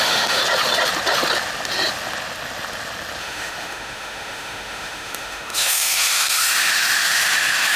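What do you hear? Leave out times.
Hot sauce sizzling in a steel wok.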